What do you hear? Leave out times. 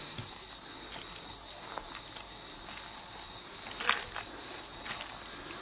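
A chorus of cicadas keeps up a steady high-pitched buzz.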